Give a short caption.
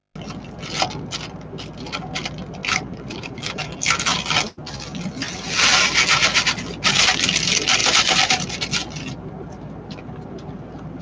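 Plastic bag crinkling as it is handled and shaken, with crushed crumbs rattling inside and pattering out onto meatloaf mix.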